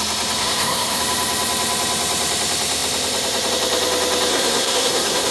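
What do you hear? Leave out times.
Belt grinder running with a steel knife blade, held in an aluminium grinding jig, pressed against the sanding belt: a steady hiss of steel being ground.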